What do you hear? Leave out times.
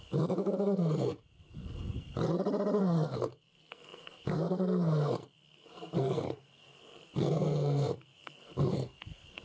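Male lion roaring.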